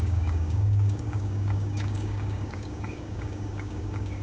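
A metal spoon ladling soup from a stainless saucepan into a glass bowl, with a few faint clinks over a low steady hum that eases off after about three seconds.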